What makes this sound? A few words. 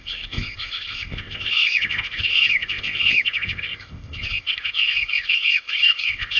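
bird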